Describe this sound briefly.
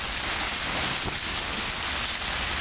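Rain pattering steadily on a tarp-covered shelter, a dense even patter of small ticks, with a low steady hum underneath.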